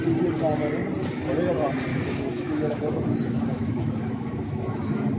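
Men talking in conversation, the words indistinct, over a low background hum.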